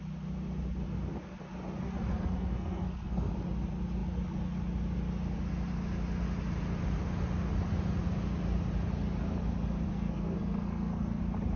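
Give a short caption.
Car engine running under way.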